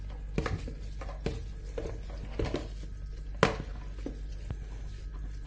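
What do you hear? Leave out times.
A kitchen knife chopping through boiled glass noodles (funchoza) in a plastic bowl. It makes irregular soft knocks and clicks as the blade strikes the noodles and the bowl.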